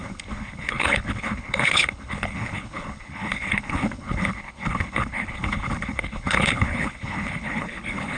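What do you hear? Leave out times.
Footsteps pushing through dry grass and brush, stems swishing and crunching against clothing and the bow.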